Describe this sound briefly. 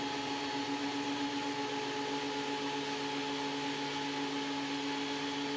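DeWalt DW734 thickness planer running steadily, a constant motor whine and hum, while its feed rollers pull an ash board through. The head is set too high to bite, so the board passes without being cut and there is no chip-cutting noise.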